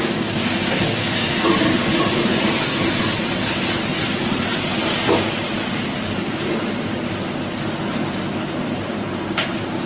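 Diced onion, carrot, potato and green peas with spices sizzling in sesame oil in a pan as they are sautéed, the sizzle easing off over the second half. A couple of sharp clicks near the end.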